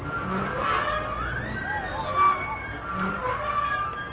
Plaza Simon Bolivar, Valparaíso, Chile - Swings squeaking in a playground on a place in Valparaiso